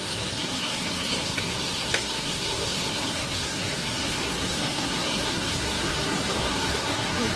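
Beef steak frying in butter in a nonstick pan, a steady sizzle with a couple of sharp pops about one and a half seconds in.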